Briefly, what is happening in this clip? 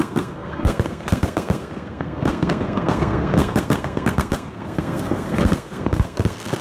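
A Zena 144-shot cakebox firework battery going off. Shots launch and burst in fast, unbroken succession.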